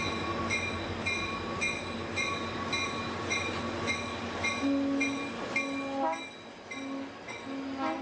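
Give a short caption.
Grand Trunk Western diesel locomotives passing close.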